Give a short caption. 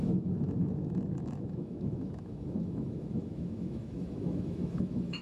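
Steady rain.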